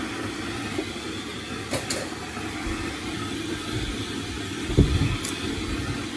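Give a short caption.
Electric kettle heating water, a steady rushing rumble throughout.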